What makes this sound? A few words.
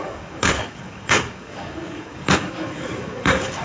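tape handling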